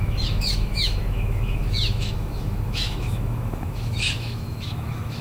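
Birds chirping: short, quick falling chirps every second or so, over a steady low rumble.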